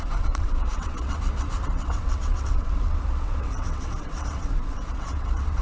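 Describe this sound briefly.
Pencil scratching on paper in short, irregular strokes while drawing outlines, over a steady low hum.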